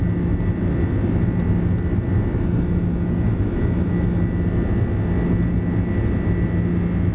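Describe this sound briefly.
Airbus A330-200's twin turbofan engines at climb thrust heard inside the cabin.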